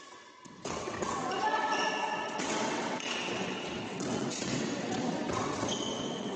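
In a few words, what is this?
badminton game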